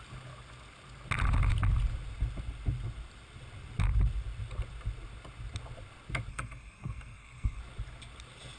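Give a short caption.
Water rushing and splashing along a Jackson Coosa kayak's hull as it runs moving water, with a few louder splashes and a low rumble of wind on the microphone.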